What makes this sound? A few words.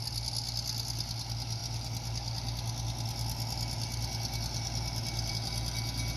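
diesel locomotive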